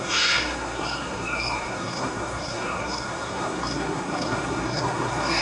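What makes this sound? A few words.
insect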